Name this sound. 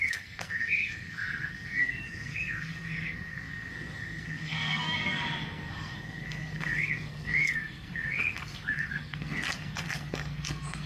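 animal call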